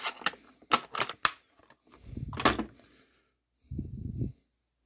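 Stiff clear plastic blister packaging crackling and snapping as a screwdriver is pulled free of it. Several sharp clicks come in the first second and a half, a crackle follows, and there is a duller handling rustle near the end.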